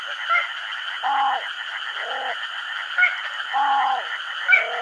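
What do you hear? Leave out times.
Wetland ambience in two parts: first a high steady buzz with many short sharp calls.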